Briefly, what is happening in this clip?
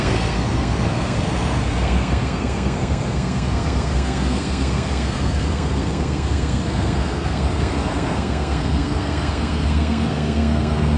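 Two VL-class diesel-electric locomotives pass at walking pace with a steady low diesel rumble.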